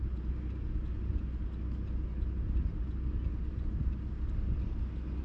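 Steady low road rumble of a car driving, heard from inside the cabin.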